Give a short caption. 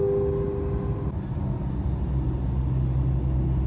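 Two-note falling chime from the Dubai Metro train's public-address system.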